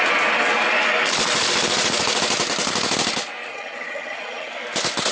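Mechanical power hammer pounding a hot steel billet in a rapid run of blows, forge-welding and drawing it out. The blows go softer for a second or so past the middle, then come back loud.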